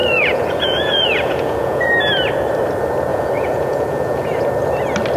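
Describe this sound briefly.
Elk of a rutting herd calling.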